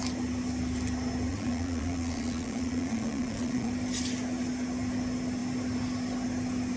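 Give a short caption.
A steady low hum holding one pitch, over a faint even hiss, with a few faint light clicks.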